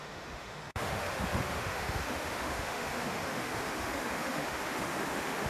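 Steady rush of a waterfall cascading over boulders, which becomes suddenly louder about half a second in.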